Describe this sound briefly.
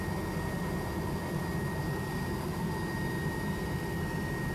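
Helicopter heard from inside its cabin: a steady drone of turbine engines and rotor, with a thin, constant high whine above it.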